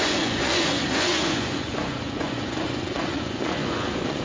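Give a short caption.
Motocross bike engine at close range, revving up and down in quick succession with clattering knocks.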